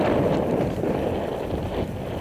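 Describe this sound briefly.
A bicycle rolling along a paved path, with wind rushing over the microphone in swells and a few small clicks and rattles from the bike.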